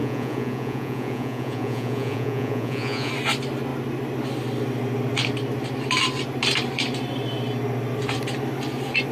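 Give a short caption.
Metal pots and pressure cookers clinking and knocking now and then as they are handled on a workbench, over a steady low hum.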